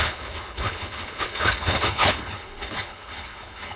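Packaging being handled and pulled open to get a car spoiler out: a run of short, irregular rustles and scrapes, the loudest about two seconds in.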